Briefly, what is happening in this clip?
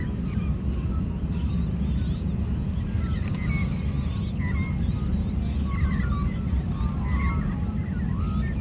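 Many birds calling with short chirps and squawks over a steady low rumble from a distant 59 class 2-8-2 steam locomotive working a freight train.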